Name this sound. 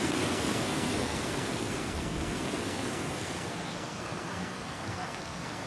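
wind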